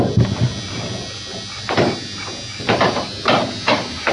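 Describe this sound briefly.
Scattered metal clinks and taps as a bolt is worked loose by hand from the flange of a ZIL truck's wheel hub and brake drum, over a steady high-pitched hum.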